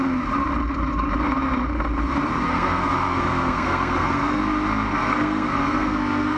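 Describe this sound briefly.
Dirt-track race car's engine at racing throttle, heard from inside the car, its note rising and falling as the driver lifts and gets back on the throttle through the turns.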